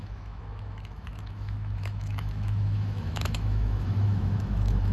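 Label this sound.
cat eating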